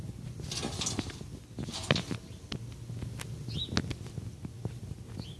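Rat caught in a wire-mesh live trap, moving about inside it: scattered light clicks and knocks against the cage, with a short high squeak a little past the middle and another near the end.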